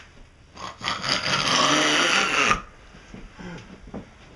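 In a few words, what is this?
growl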